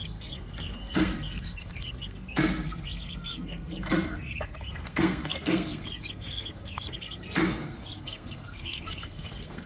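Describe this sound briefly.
A flock of ducklings peeping continuously while feeding from a shallow metal tray of soaked grain and water.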